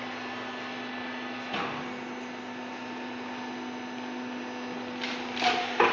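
Steady electric hum of a hydraulic carton baling press's motor and pump running. There is one knock about one and a half seconds in, and a run of louder knocks and clatter near the end as cardboard and the press's metal lid are handled.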